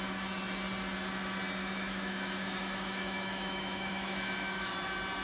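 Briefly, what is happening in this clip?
Vector Revolution 180 CNC contour edgebander running: a steady machine hum with a thin, high whine held above it.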